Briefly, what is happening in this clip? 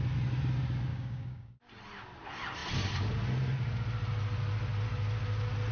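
454 cubic-inch big-block V8 of a 1967 Chevrolet C10 pickup idling steadily with a deep, even note.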